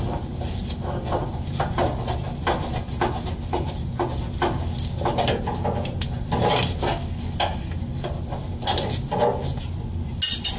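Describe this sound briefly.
Metal hand tools clicking and clinking against the steel fuel lines and fittings of a pickup's fuel tank as a wrench works on them. Scattered light taps and knocks.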